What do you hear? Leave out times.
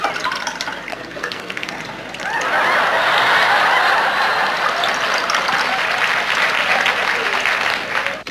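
Tea being poured from a teapot into cups.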